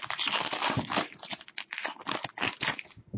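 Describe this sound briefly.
Foil wrapper of a 2015-16 SP Authentic hockey card pack being torn open and crinkled by hand.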